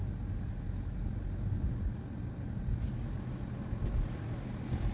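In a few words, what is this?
car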